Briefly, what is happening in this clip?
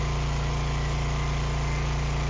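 The 15 HP 420cc single-cylinder gas engine of a homemade 4 GPM pressure washer running steadily under load, with the hiss of water spraying from the gun's nozzle onto concrete.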